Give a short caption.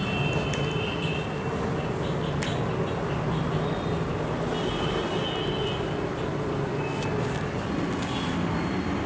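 Steady low background hum, with light brushing of cotton uniform cloth being smoothed flat by hand on a cutting table. Faint high tones come and go.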